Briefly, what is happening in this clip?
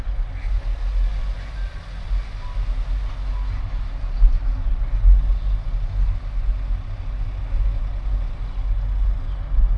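Low, continuous rumble of a car driving: road and engine noise, wavering in level.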